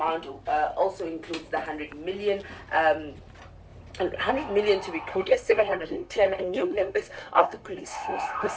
students recording at NUST Radio station studios, ZOOM H2n